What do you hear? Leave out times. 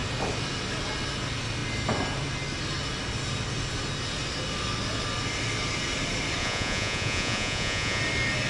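Steady machinery hum and din of a heavy fabrication workshop.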